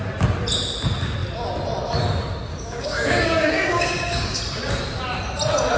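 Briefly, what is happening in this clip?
A basketball bouncing and being dribbled on a hardwood gym floor in a pickup game, with players' voices calling out, all echoing in a large gymnasium.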